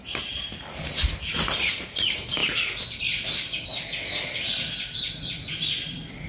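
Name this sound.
bird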